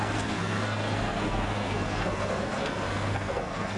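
Street traffic noise with a motor vehicle's engine running close by, a steady low hum under a wide rushing noise. The sound cuts off suddenly at the end.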